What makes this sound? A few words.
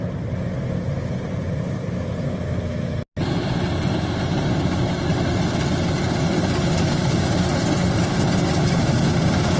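combine harvester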